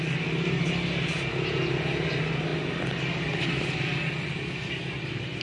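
A steady low engine hum, slightly louder in the first half.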